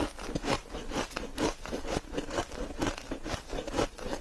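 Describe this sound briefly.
Crunching of fluffy freezer-frost chunks.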